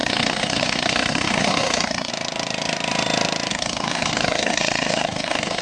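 An engine running steadily at idle, a fast even chugging.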